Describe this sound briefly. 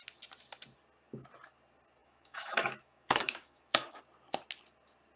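Trading-card packs being torn open and the cards handled.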